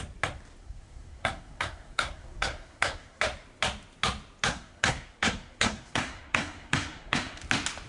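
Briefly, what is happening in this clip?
Hammer driving nails into a wooden plank on a log cabin wall.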